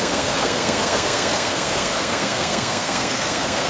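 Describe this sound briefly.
Small waterfall pouring down a mossy rock face close by: a steady rush of falling, splashing water.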